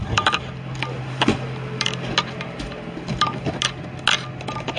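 Irregular sharp clicks and knocks from a handheld camera being moved about, over a steady low electrical hum, with a louder rush of noise near the end.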